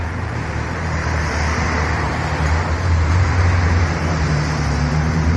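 Ford Shelby GT500's supercharged V8 exhaust giving a deep, steady rumble that grows gradually louder.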